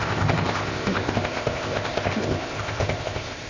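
Brass HO-gauge model trains running on metal track: a steady rattle of wheels with quick clicks over the rail joints and a low motor hum.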